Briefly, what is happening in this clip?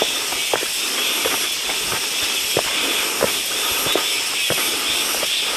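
Footsteps on a dirt forest path.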